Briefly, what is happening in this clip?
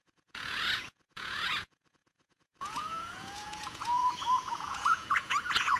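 Recorded green pigeon (punai) calls played as a bird lure: short bursts of calls broken by dead silence.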